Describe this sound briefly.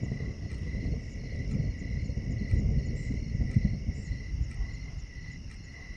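Crickets chirping: a steady, high, pulsing trill that keeps up without a break.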